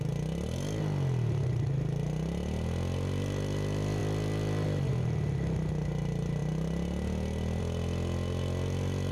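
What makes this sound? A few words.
motorcycle engine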